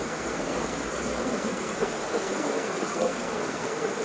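Heavy rain falling steadily.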